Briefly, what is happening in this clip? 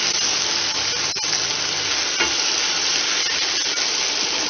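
Sliced onions sizzling steadily in a hot cast iron wok as they are stir-fried, with a few sharp knocks of a wooden spatula against the pan.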